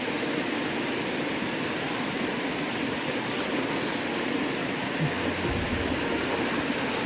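Steady rush of river water falling over rock terraces into a natural pool, an even noise with no change in level. There are a couple of faint low bumps near the end.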